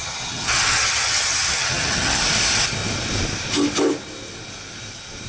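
Southern Railway 630, a 2-8-0 steam locomotive, letting off a loud hiss of steam for about two seconds that cuts off sharply, followed a second later by two very short low toots.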